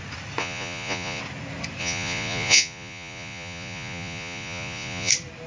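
Two sharp clicks about two and a half seconds apart, from a handheld lighter being struck, among faint small ticks of hands handling satin ribbon.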